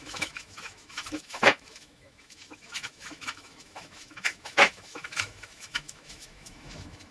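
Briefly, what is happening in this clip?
Gloved hands handling electrical wires in a plastic electrical enclosure.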